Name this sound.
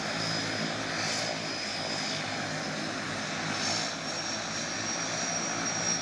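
seaplane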